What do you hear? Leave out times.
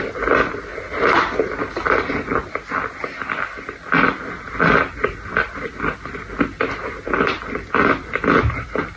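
Pressed scented powder crumbling and crunching in a gloved hand, a quick irregular run of crisp crackles.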